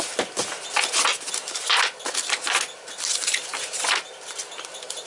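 Thin pages of a hardcover dictionary being turned and leafed through: a string of faint, brief paper rustles.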